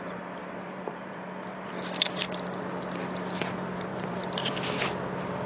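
Irregular crackling and scraping clicks of hands handling a handheld camera, starting about a third of the way in, over a steady low hum and a faint noisy background.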